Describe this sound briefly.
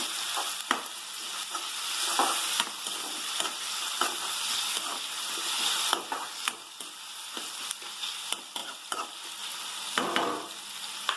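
Chopped onion and tomato sizzling in hot oil in a metal kadai.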